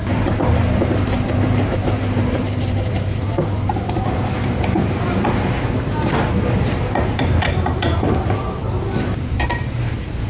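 Light metal clicks and clinks of a screwdriver and small screws and parts being worked into the cast gear-housing cover of an old electric chainsaw, scattered taps that come thickest past the middle, over a faint steady low hum.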